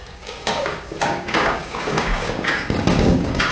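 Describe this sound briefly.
Clatter of people getting up from a conference table: chairs shifting, papers and cups being gathered, a run of irregular knocks and thuds with rustling between them.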